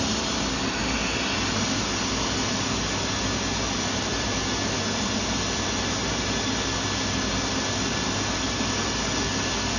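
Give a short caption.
Colombo 5.5 kW CNC router spindle spinning at 6000 rpm in its warm-up cycle: a steady whir with a hiss and no change in pitch. It runs quiet, with no growling or grinding, which the dealer takes as the sign of a healthy spindle that does not need a rebuild.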